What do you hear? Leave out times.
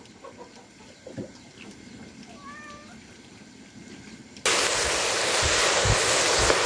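Chicken pieces sizzling and frying in hot oil in an old iron karahi over a wood fire.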